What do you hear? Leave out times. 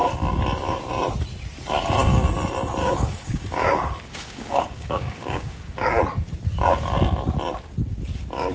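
Wild boar squealing and grunting in many short, irregular cries: distress calls of a boar being bitten by Komodo dragons. A steady low rumble runs underneath.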